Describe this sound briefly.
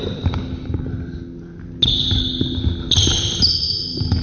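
A basketball bouncing on a hardwood gym floor.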